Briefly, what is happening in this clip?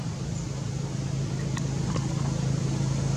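Steady low engine-like hum that grows gradually louder.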